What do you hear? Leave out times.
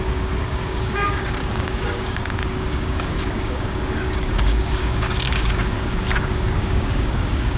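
Steady street traffic rumble, with a few brief rustles of paper pages being handled.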